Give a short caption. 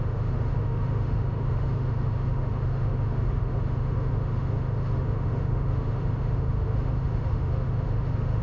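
Tractor-trailer's diesel engine idling with a steady low rumble.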